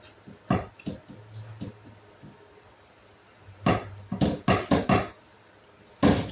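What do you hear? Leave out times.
Large kitchen knife chopping cooked chicken breast on a cutting board: runs of quick knocks, several strokes at a time, with short pauses between the runs.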